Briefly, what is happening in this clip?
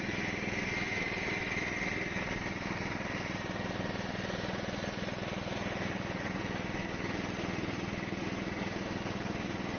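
Riding lawn tractor's 12.5 hp engine running steadily under load as its mower deck cuts tall, heavy grass, with a higher whine that swells a couple of times.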